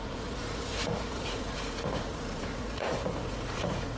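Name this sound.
cardboard box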